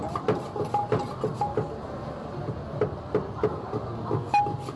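Kitchen utensils knocking and clinking in quick, uneven strokes, about two to three a second, some with a short metallic ring, over a steady low hum.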